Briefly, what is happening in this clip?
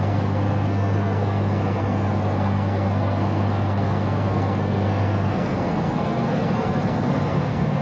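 A light aircraft's engine droning steadily as heard inside the cockpit.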